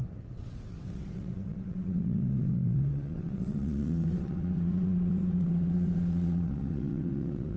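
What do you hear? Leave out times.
Car engine and road noise heard from inside the cabin: a steady low drone whose pitch steps up a few times.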